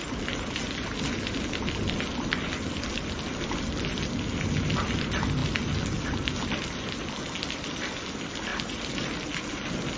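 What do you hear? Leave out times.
Steady rain with a patter of close individual drops.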